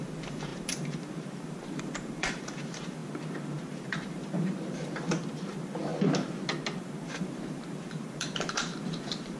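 Metal sockets and hand tools clinking and tapping as they are handled in a tool chest, about a dozen separate light clicks at uneven intervals, the loudest a little under two and a half seconds in.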